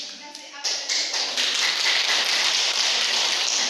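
Audience applauding, starting about a second in and keeping up steadily.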